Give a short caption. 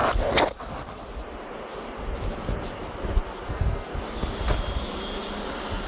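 Handling noise from a phone microphone rubbing against cradle cloth.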